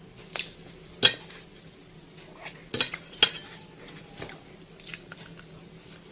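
Fingers handling and folding a flatbread on a plate, giving a few short, sharp clicks and taps against the plate, the loudest about a second in and again about three seconds in, then a bite into the folded bread near the end.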